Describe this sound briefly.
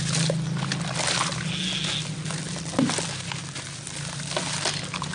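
Hands crumbling lumps of dried brown dirt paste into a tub of water.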